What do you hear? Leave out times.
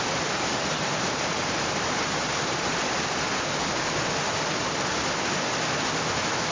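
Steady rushing of a rocky stream tumbling over stones, an even hiss.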